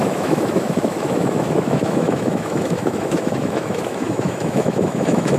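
Off-road vehicle running and rattling along a rough trail, a steady loud rumble full of small jolts, with wind buffeting the microphone.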